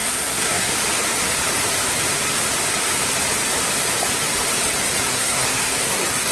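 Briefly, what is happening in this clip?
Mountain waterfall: a steady, even rush of falling water that holds the same level throughout.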